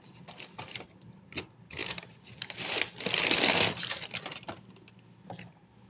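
Paperboard takeout boxes being handled: short rustles and light taps, with a louder, longer rustle about two and a half to three and a half seconds in.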